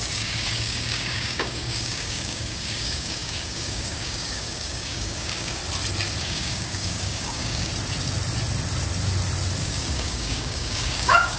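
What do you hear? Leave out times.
Water spraying steadily from a garden hose onto a concrete patio, an even hiss.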